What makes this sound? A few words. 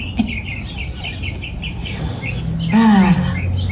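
bird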